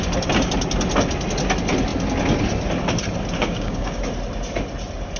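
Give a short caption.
Diesel-electric locomotive of the Housatonic Railroad running light past at low speed: a steady engine drone with sharp metallic clicks from the wheels over the rail joints.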